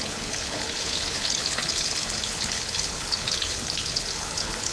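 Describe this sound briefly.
Shami patties of ground meat and chickpeas sizzling as they shallow-fry in hot oil: a steady hiss with scattered small crackles.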